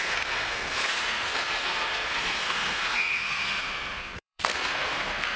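Referee's whistle blown in one steady high note about two and a half seconds in, stopping play at the net, over the constant noise of the ice rink. The sound drops out for a moment just after the whistle ends.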